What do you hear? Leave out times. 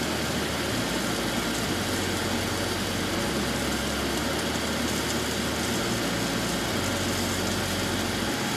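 A double-bone lamb chop searing in hot oil in a small nonstick frying pan: a steady sizzle. Beneath it runs a steady mechanical hum.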